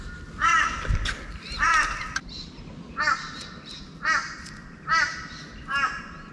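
A crow cawing over and over, seven short calls about one a second, the later ones a little fainter.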